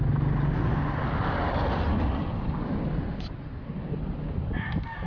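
Steady rushing noise of travel along a road, and near the end a rooster starts crowing, one long held call.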